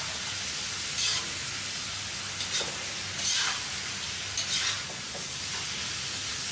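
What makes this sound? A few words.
wok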